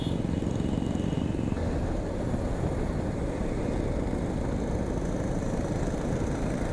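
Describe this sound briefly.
Motorcycle engine running steadily with a dense low rushing noise throughout.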